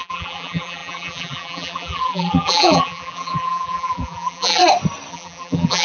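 A person coughing twice, two short, sharp coughs about two seconds apart. A faint, thin tone falls slowly in pitch between them.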